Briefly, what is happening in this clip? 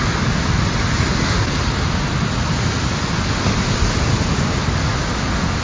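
Ocean surf breaking on a sandy beach, a steady rushing noise, with wind on the microphone.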